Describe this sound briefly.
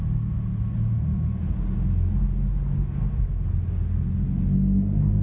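Scion FR-S's flat-four engine running just after a cold start, heard from inside the cabin as the car pulls away through a parking garage.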